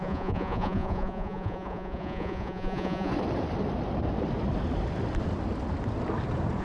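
Choppy sea water washing and splashing against jetty rocks, with wind buffeting the microphone. Two short knocks about a second apart near the start.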